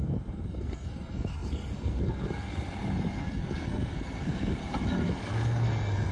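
Mahindra Thar's engine running under load as the 4x4 churns through a soft, muddy field of cut straw, its wheels spinning and throwing mud. The engine note gets stronger for a moment about five and a half seconds in.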